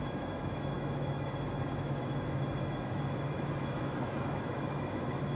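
Steady outdoor background noise, a low hum under an even hiss, unchanging throughout.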